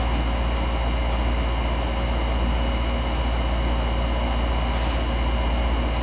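Room air conditioner running: a steady low hum with a faint constant whine over it.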